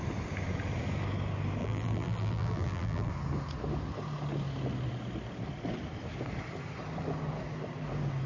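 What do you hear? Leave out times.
Street traffic driving past: cars' tyre and engine noise over a low, steady engine drone.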